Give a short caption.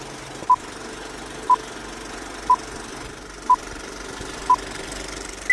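Film-leader countdown beeps.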